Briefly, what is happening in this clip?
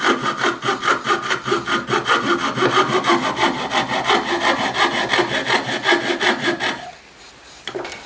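A hand coping saw cutting through wood in rapid, even back-and-forth strokes.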